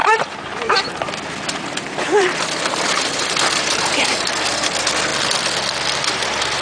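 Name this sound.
dog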